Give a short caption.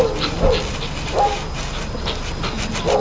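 A dog whining and yelping in short, high, bending calls, repeated at irregular intervals.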